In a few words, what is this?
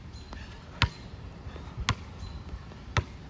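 basketball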